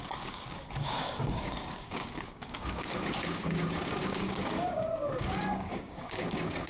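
Airsoft electric guns firing in rapid bursts: a clatter of quick clicks, thickest from about three to five seconds in and again shortly before the end.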